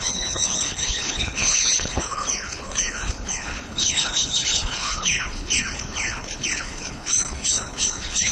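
Common mynas calling: a rapid string of harsh squawks and chatter, many notes sliding quickly down in pitch.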